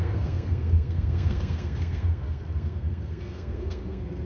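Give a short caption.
Scania K230UB bus's five-cylinder diesel engine and ZF automatic gearbox heard from inside the saloon, a steady low rumble with a whine that rises and falls several times as the bus accelerates and changes gear.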